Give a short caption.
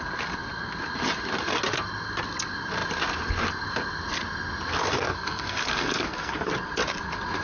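Cleaned Dungeness crab halves dropped into a pot of boiling water.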